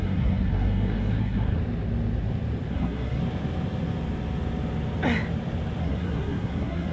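A motor vehicle engine running steadily at a low pitch, with a brief sharp sound about five seconds in.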